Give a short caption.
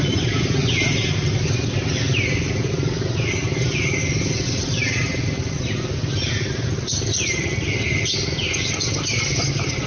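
Birds chirping: short high calls that sweep down in pitch, coming in quick runs, over a steady low rumble.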